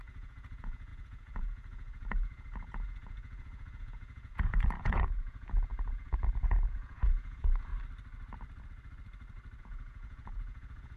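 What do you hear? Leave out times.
Quad bike (ATV) running with irregular bursts of knocks and clatter.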